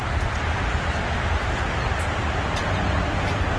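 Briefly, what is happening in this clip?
Steady low outdoor rumble, with a few faint sharp clicks scattered through it.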